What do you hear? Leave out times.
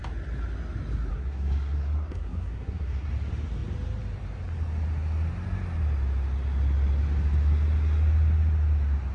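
Street traffic noise with wind buffeting the microphone in low rumbling gusts.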